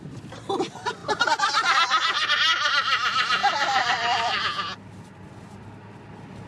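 Hearty laughter lasting about four seconds, breaking off suddenly about five seconds in, over the steady low hum of the car's cabin.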